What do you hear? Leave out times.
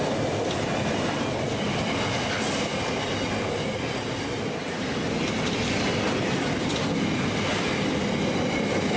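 A train running along the line: a steady dense rail rumble of wheels on track.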